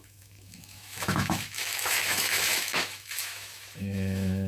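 Plastic diecast-car packaging being handled: crinkling and crackling of the boxes and blister packs, with a couple of sharp clicks. Near the end comes a short, steady hummed voice sound.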